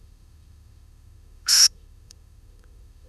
Luttons, UK - mole ... above ground ...
Mole ... above ground ... just a chance encounter ... parabolic ...
12 June 2014, 06:02